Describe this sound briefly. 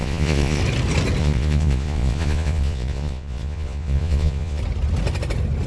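Safari vehicle driving on a dirt track, heard from inside the cabin: a steady, loud low engine and road rumble with scattered knocks and rattles from the body.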